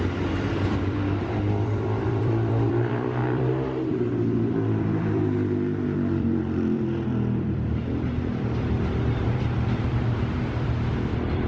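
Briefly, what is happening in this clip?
A KRL Commuter Line electric train, an ex-JR 205-series set, passing close: a steady rumble and clatter of wheels on rail.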